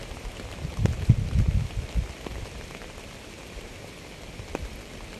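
Rain falling steadily, with separate drops ticking now and then and a few low thuds about a second in.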